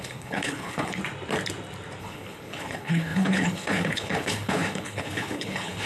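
Close-up mouth sounds of chewing and eating: irregular wet clicks and smacks, with a short low hum a little past the middle.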